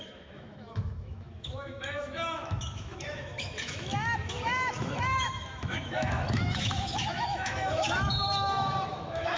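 Basketball dribbled on a hardwood gym floor, with repeated thumps, and sneakers squeaking in short chirps as players cut and run, busiest in the middle of the stretch. Players' voices call out over the action.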